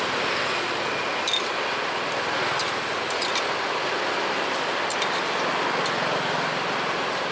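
Steady outdoor street-food market background noise, a continuous hiss of traffic and surroundings, with a few light clinks scattered through it.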